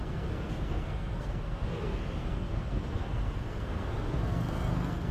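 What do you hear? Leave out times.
Steady road traffic noise, a continuous low rumble of passing cars and motorbikes.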